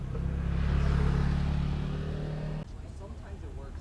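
A motor vehicle's engine running close by with a steady low hum, loudest about a second in, then cut off abruptly a little before three seconds, leaving faint street voices.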